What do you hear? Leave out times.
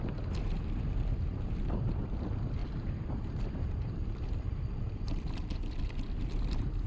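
Wind rushing over the microphone of a camera on a moving bicycle riding a dirt forest track, with scattered clicks and rattles from the bike going over bumps.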